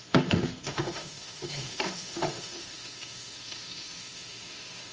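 Chopped onion and garlic sautéing in oil in a frying pan: a steady sizzle, with a wooden spatula knocking and scraping against the pan several times in the first two and a half seconds, the loudest knock just after the start.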